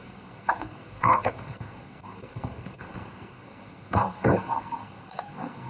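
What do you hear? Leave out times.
Sparse clicks of a computer keyboard and mouse: about seven short sharp keystrokes and clicks in loose groups.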